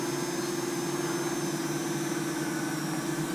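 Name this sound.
drone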